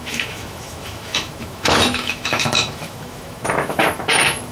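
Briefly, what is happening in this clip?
Metal tools and steel suspension parts clinking and knocking irregularly as a wrench works on a removed strut and the strut assemblies are handled and set down on concrete, with a few short, denser rattles of metal on metal.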